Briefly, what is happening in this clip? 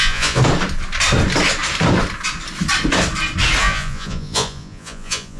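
Cutler-Hammer CH circuit breakers being unsnapped from and snapped onto a panel's bus bar, with hand-tool work at the panel: an irregular run of plastic clicks, snaps and scraping.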